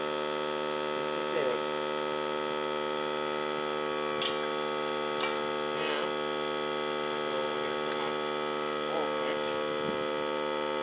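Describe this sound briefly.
Steady hum made of many steady tones, unchanging throughout, with a few short wavering sounds and a couple of sharp clicks over it.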